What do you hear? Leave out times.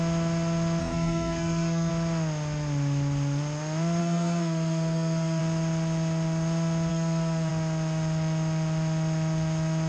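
The motor and propellers of a small remote-controlled aircraft carrying the camera, running with a steady buzzing hum.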